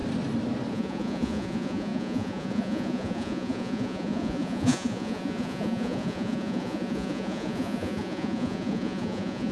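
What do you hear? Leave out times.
Diesel railcar running along the track, heard from inside the cab.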